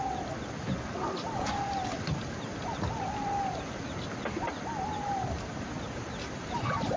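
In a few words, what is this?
bird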